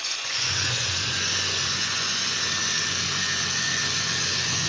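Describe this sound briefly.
Handheld electric polisher running with a 3,000-grit pad, wet-polishing a scratch out of a vanity countertop.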